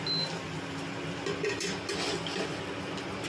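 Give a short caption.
A stainless steel slotted spatula scrapes and knocks against a frying pan as chicken fry is stirred, in irregular clicks and scrapes over a steady low hum.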